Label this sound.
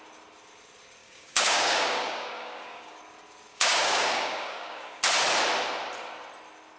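rifle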